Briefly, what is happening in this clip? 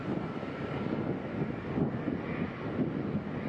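Airbus A380's four jet engines running steadily as the airliner lines up and rolls for takeoff.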